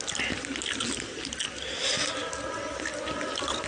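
Close-up chewing of a mouthful of chicken biryani: irregular wet mouth clicks and smacks, busiest in the first second and a half and again near the end.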